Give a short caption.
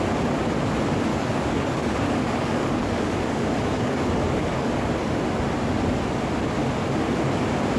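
Steady rush of a ship's foaming wake churning behind the stern.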